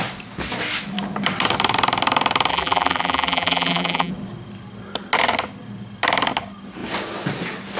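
A texturing comb scraping through wet artex on a wall: short rasping strokes at first, then a fast rattling rasp for about two and a half seconds, a few sharp clicks, and more short strokes near the end.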